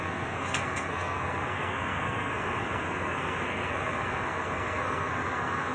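Steady machinery noise of a ship's engine room, a constant even rumble and hiss, with a few faint clicks about a second in.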